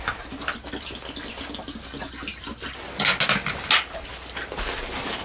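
Water poured from a plastic jug into a stainless steel dog bowl, then a dog lapping from the bowl. Loud sharp clinks come about three and three and a half seconds in.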